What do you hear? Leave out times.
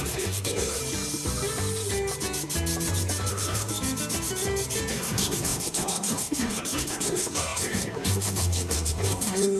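Continuous rapid rubbing and rasping, like sanding or scraping by hand, with a faint steady hum underneath.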